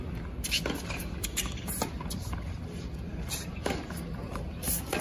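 Tennis rally on a hard court: a series of sharp pops from racquets striking the ball and the ball bouncing, about a second or two apart, with a louder close pair near the end, over a steady low background.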